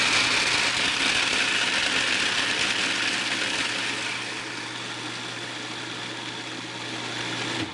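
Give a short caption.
Food processor running, grinding toasted almonds into a fine powder.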